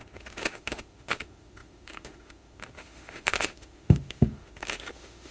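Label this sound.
plastic packet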